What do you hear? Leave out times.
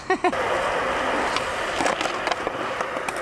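Skateboard wheels rolling on pavement, broken by sharp clacks and smacks of the board hitting the ground as tricks are landed and bailed.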